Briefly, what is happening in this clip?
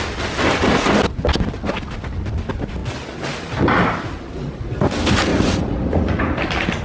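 Handling noises from packing: rustling of a nylon duffel bag and luggage, broken by a few sharp knocks and thumps.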